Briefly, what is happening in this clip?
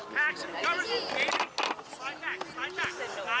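Indistinct shouting and calling from spectators and players across an open soccer field.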